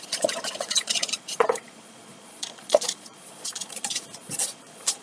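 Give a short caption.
A cloth rubbing and rustling on a bicycle frame.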